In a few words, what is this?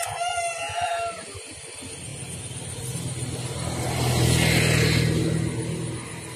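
rooster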